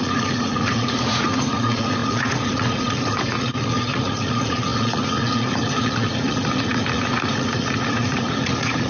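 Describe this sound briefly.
Screwdriver turning small screws into the plastic frame of a Big Mouth Billy Bass singing fish.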